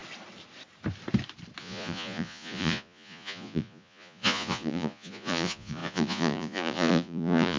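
Rustling, shuffling and knocking of camping gear and bedding being handled and laid out inside a car, in irregular bursts that get busier about halfway through.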